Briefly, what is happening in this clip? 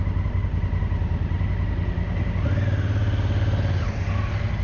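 Honda CRF1000L Africa Twin's parallel-twin engine running while riding through town streets.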